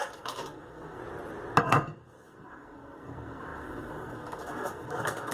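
Kitchen knife and dishes clinking and knocking: a few light clicks, then one sharp knock about one and a half seconds in, and more small clicks near the end.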